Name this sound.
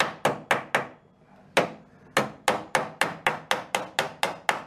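hammer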